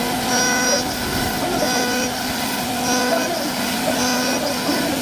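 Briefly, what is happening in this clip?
CNC wood-carving router running steadily.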